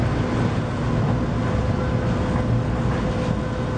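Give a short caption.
Bauer 322 peanut roaster running.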